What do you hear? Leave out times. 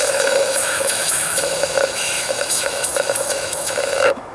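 A person slurping and gulping a drink from a plastic cup.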